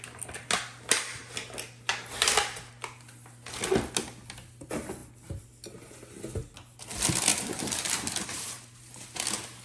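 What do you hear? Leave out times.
Hands unpacking a nonstick cookware set: plastic wrapping crinkling and rustling, with scattered clicks and knocks as pots and glass lids are handled and set down in a cardboard box.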